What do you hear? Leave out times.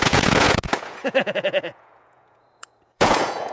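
9mm pistol shots at steel targets mixed with the pops of a Roman candle.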